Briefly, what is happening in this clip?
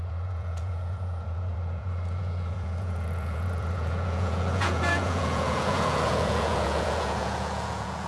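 Heavy truck passing by on a motorway.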